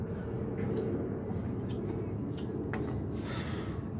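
Steady low outdoor background rumble, with a few faint small clicks and a short breathy hiss near the end.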